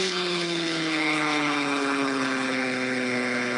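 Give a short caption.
Fox .15 model aero engine converted to diesel running with a Davis Diesel head on ether-kerosene fuel, spinning a 9x4 propeller at a steady high-speed buzz.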